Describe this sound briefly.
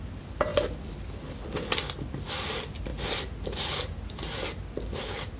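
Kitchen utensils being handled.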